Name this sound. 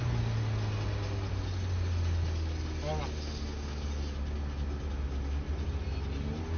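car engine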